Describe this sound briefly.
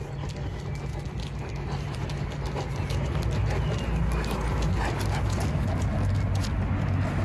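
Two Caucasian Shepherd dogs and their walker stepping on asphalt toward the microphone.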